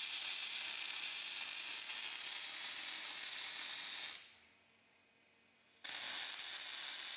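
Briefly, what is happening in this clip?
OTC welding robot's MIG arc welding a mild steel workpiece.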